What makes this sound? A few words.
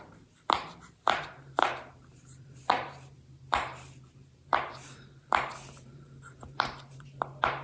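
pop-it toy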